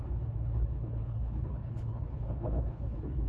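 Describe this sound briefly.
Tobu 200 series limited express running at speed, heard inside a passenger car: a steady rumble of wheels on rail and its DC traction motors under field-addition excitation control.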